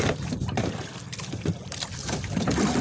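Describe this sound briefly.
Small wooden outrigger boat rocking at sea: irregular knocks and splashes against the hull.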